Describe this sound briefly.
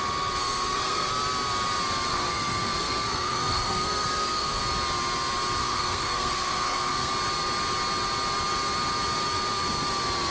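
FPV quadcopter's electric motors and propellers whining steadily in flight, the pitch wavering only slightly with throttle, over a loud hiss of prop wash and wind, picked up by the drone's onboard camera.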